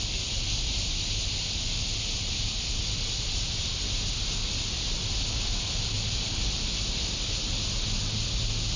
五權公園, 中壢區正大街 - Cicada cry
in the park, Cicada cry, traffic sound